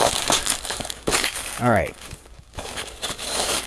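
A package box being torn open by hand, with packing material crinkling: a quick run of tearing and crackling for the first second and a half, then more rustling near the end.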